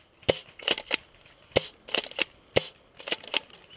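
Dry twigs and branches snapping and crunching while pushing through dense, tangled trees and undergrowth: a string of irregular sharp cracks.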